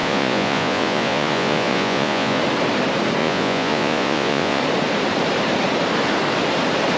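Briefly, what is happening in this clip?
Steady rush of a waterfall, water cascading down tiers of rock. It cuts in and out abruptly.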